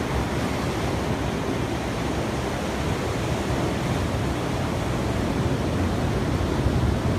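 Steady rush of ocean surf on the beach, with a low rumble of wind buffeting the phone's microphone.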